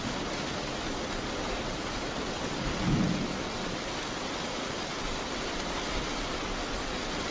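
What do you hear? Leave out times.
Steady rain hissing.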